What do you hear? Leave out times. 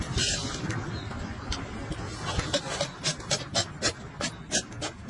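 Cooking sounds: about a dozen quick, sharp knocks in a row.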